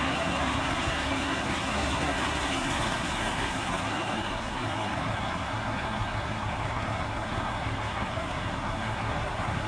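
The Detroit Diesel engine of a 1999 Oshkosh 4x4 dump truck idling steadily with a low, even hum.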